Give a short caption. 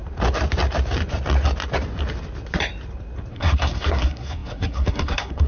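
Bread knife sawing through the crisp crust of a round wholemeal loaf on a wooden board: crackly sawing strokes in three spells.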